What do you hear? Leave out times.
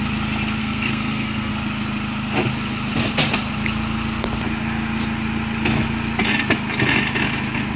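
Mitsubishi Pajero TR4 engine running steadily as the SUV crawls slowly up out of a deep eroded rut. A few short, high chirps sound over it now and then.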